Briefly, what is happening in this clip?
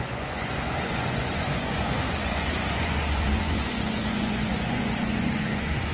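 Traffic on rain-wet city streets in a storm: a steady hiss of rain and tyres on wet road.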